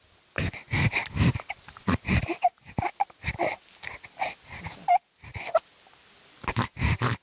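Crying: short sobbing bursts separated by pauses, with a few brief higher-pitched wails through the middle.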